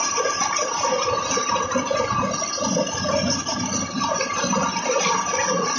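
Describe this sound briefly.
Water gushing steadily from the 3-inch discharge pipe of a running electric water pump.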